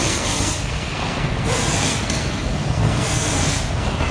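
Motor assembly-line floor noise: three short hisses of compressed air, about a second and a half apart, over a steady low hum.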